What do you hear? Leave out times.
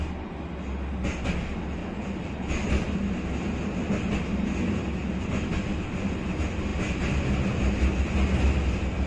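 Tram running, heard from inside the passenger saloon.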